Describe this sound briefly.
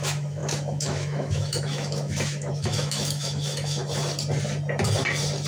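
Wooden rolling pin rolling out paratha dough on a countertop, with irregular light knocks and clicks as the pin and hands move, over a steady low hum.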